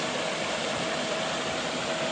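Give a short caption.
Steady hiss of water splashing from a pond fountain aerator, with a faint steady hum underneath.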